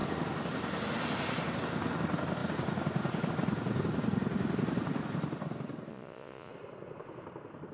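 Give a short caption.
Boeing CH-47 Chinook tandem-rotor helicopter flying low.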